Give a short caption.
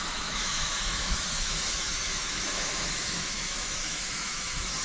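Aerosol spray-paint can hissing steadily as red paint is sprayed onto the hut's planks and rock.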